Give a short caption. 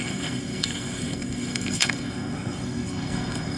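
Lew's Speed Spool baitcasting reel.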